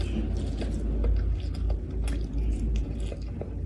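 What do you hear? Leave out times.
A person chewing mouthfuls of rice and mutton liver curry eaten by hand, with wet mouth clicks.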